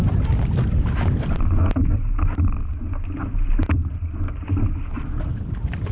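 Water rushing and splashing along a racing surfski's hull as it is paddled, with wind buffeting the microphone and sharp splashes from the paddle strokes, the loudest about two and four seconds in. For a few seconds in the middle the sound turns muffled.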